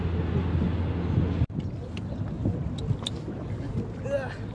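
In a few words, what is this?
wind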